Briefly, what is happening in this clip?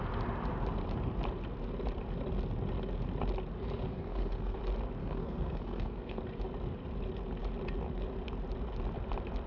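Riding noise from a bicycle-mounted camera in street traffic: steady wind and tyre noise over a rough road, with frequent small rattles and clicks.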